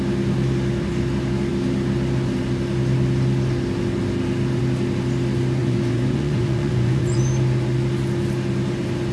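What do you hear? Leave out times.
Steady low machine hum made of several held tones.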